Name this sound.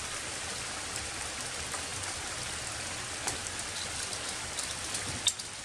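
rain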